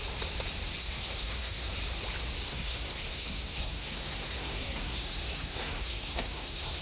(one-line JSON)
{"title": "Wugu Dist., New Taipei City, Taiwan - In the bike lane", "date": "2012-07-06 18:17:00", "description": "In the bike lane, Cicada sounds, Bicycle\nZoom H4n+ Rode NT4", "latitude": "25.11", "longitude": "121.46", "timezone": "Asia/Taipei"}